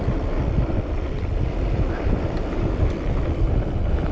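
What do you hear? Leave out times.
Mountain bike riding noise: wind buffeting the camera microphone over the rumble of the bike rolling on a dirt trail, with a few sharp clicks.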